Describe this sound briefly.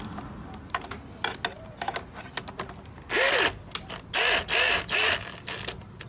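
DeWalt cordless drill running in several short bursts, driving screws into the dishwasher's plastic pump housing.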